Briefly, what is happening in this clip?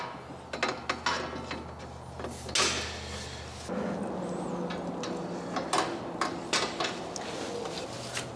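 Clinks and knocks of steel rails and brackets being fitted and bolted onto the machine bed.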